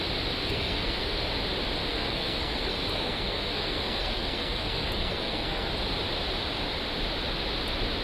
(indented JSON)
{
  "title": "橋仔村, Beigan Township - sound of the waves",
  "date": "2014-10-13 16:38:00",
  "description": "Sound of the waves",
  "latitude": "26.23",
  "longitude": "119.99",
  "altitude": "182",
  "timezone": "Asia/Taipei"
}